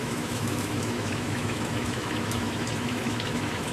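Kandarappam (rice, urad dal and jaggery batter) deep-frying in hot oil in a kadai: steady sizzling with many small crackles.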